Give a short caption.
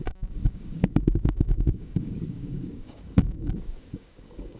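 Muffled underwater sound picked up by a submerged camera: low rumbling of water moving around it.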